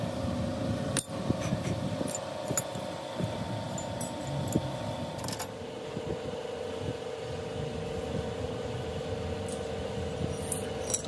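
Workshop machinery running with a steady hum that drops slightly in pitch about five and a half seconds in, with scattered clicks and knocks.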